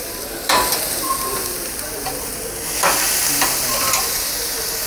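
Pork and pineapple sizzling on a Campingaz RBS gas barbecue grill, a steady high hiss. A metal grill fork clicks against the grate twice, under a second in and at about three seconds.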